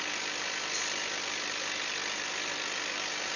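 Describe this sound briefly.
Steady drone of a laser cutting machine's ventilation fans and pumps running, with a faint steady hum.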